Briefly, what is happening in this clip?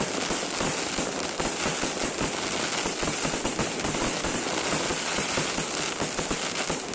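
Dense fireworks barrage: a continuous, rapid crackle of overlapping shell bursts and firecrackers with no gaps.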